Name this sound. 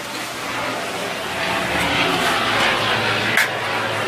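door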